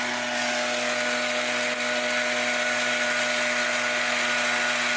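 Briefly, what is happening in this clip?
Small petrol engine of a walk-behind herb harvester (hand mower with a catch sack) running at a steady high speed while it is pushed along the rows, cutting lemon balm.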